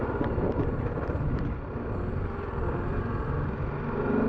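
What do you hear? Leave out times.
BMW G310GS motorcycle's single-cylinder engine running steadily while the bike rides along a rough, wet dirt lane.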